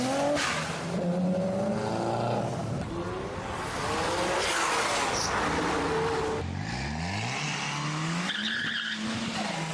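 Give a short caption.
Turbocharged performance car engines revving and accelerating hard in a run of short clips, the engine pitch climbing and falling again and again.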